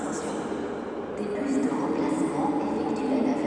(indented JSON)
{
  "title": "Schaerbeek, Belgium - Announcements melting in the main station at Brussels North",
  "date": "2013-06-19 18:20:00",
  "description": "The huge vaulted ceiling in Brussels North resonates with all the announcements, and they melt in a way that reverberates the whole space.",
  "latitude": "50.86",
  "longitude": "4.36",
  "altitude": "32",
  "timezone": "Europe/Brussels"
}